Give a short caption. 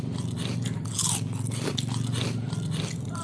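Close-up mouth sounds of a person chewing a mouthful of rice and noodles.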